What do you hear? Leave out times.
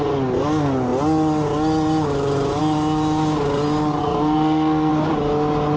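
Small youth dirt bike engine heard from on the bike while riding.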